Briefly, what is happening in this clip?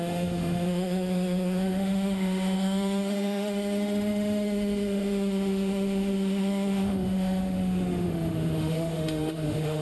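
A racing kart's two-stroke engine at full throttle. It holds a high, steady note down the straight.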